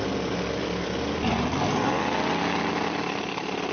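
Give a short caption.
Drag-racing engines, the twin-turbocharged small-block Chevy V8 of a Chevrolet pickup and a Camaro's V8, revving up and down in pitch several times. Between the revs they run loud and steady at high power, as in a launch and pass down the strip.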